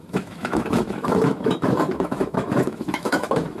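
Small metal cat food cans clinking and knocking against each other and the sides of a clear plastic bin as they are taken out and put in, in a quick, irregular series.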